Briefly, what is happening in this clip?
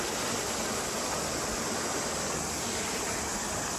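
Steady, even rush of falling water from a waterfall.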